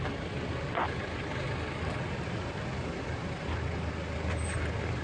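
Engine of a Mitsubishi Pajero off-roader running low and steady as it crawls over the crest of a steep dirt slope, its rumble rising a little from about three and a half seconds in. A single sharp knock about a second in.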